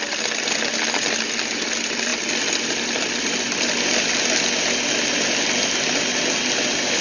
Sound effects > Objects / House appliances
MACHAppl-Samsung Galaxy Smartphone, CU Blender, On, Ice Blended Nicholas Judy TDC
A blender turning on and ice being blended.